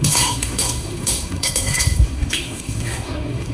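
Metal spoon scraping and clinking against a ceramic bowl as food is scooped, about ten short irregular strokes.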